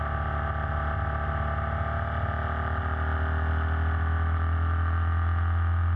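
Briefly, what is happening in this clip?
Formula Vee race car's air-cooled Volkswagen flat-four engine running hard at high revs, heard from the cockpit.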